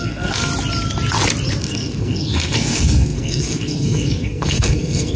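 Leaves and twigs rustling and snapping as a long wooden stick is pushed and prodded through streamside plants, with scattered sharp knocks, two louder ones near the end.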